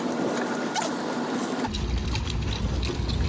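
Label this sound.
outdoor ambience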